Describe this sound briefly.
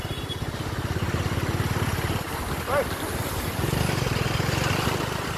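Wind buffeting the microphone of a moving motorcycle over its running engine, with the low rumble of heavy dump trucks alongside. The rumble swells and eases several times.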